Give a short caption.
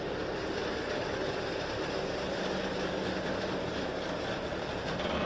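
Mercedes G-Class tyres rolling slowly down a steep ribbed steel ramp: a steady, rough rolling noise over a low engine hum.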